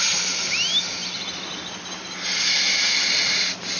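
Beach ambience: two swells of hissing noise, each a second or two long, with a short rising chirp about a second in.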